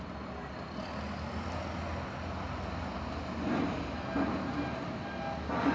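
Steady rumble of road traffic and heavy diesel vehicles around a roadworks site, with faint voices briefly about 3.5 and 5.5 seconds in.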